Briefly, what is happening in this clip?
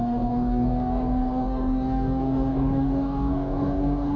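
Porsche Boxster S (986) flat-six heard from inside the cabin, pulling through a long gear with a slowly rising note.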